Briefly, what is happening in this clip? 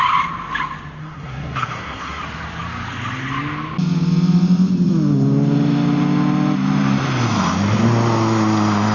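Rally cars driven hard on a circuit: engines revving up and falling away through gear changes.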